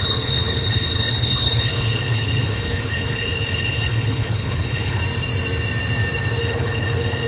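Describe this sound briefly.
Freight train cars rolling past with steady, high-pitched wheel squeal from the wheel flanges grinding on the rails of a sharp curve, over a low, continuous rumble of the wheels and cars.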